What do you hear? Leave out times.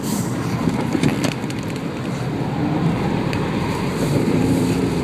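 Car moving slowly in traffic in light rain, heard from inside the cabin: a steady low road and engine noise.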